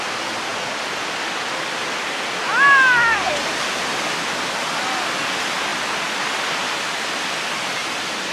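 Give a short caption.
Ocean surf breaking and washing up a sandy beach: a steady rushing hiss.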